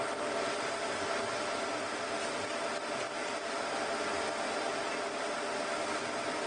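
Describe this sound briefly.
Laser etching machine running steadily as it marks a logo into a metal exhaust heat shield: an even whirring hiss with several steady tones.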